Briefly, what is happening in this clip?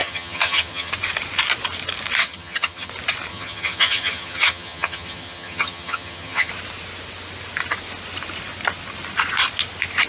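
Folded origami paper crinkling and crackling as fingers press and shape the petals of a modular paper flower: many small, irregular rustles and clicks, over a faint steady low hum.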